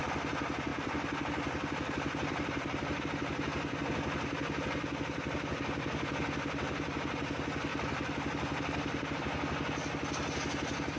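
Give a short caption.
Homemade engine-driven table circular saw running steadily while its blade rips coconut wood.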